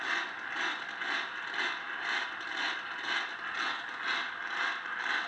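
Static from the Specific Products WWVC receiver's speaker, swelling and fading about twice a second. The pulsing is the beat of a function generator set 2 Hz off 10 MHz against the receiver's signal.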